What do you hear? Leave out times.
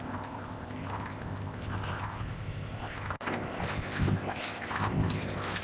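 Shallow creek water running over limestone riffles, with wind buffeting the microphone.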